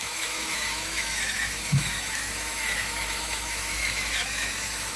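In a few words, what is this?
hiss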